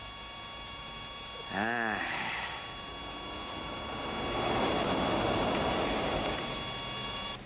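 A short wordless vocal sound from a man about one and a half seconds in, then a vehicle going by, its noise rising and fading over about three seconds, over a faint steady hum.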